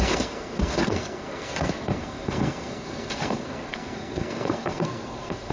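Footsteps crunching in fresh snow, short irregular steps about two a second.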